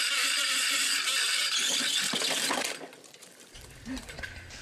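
Rope running out fast through the derrick's pulley as a heavy pipe percussion drill bit falls down the well casing: a loud hiss with a faint steady whine. It ends in a few clinks and rattles about three seconds in.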